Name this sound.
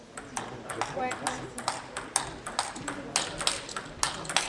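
table tennis ball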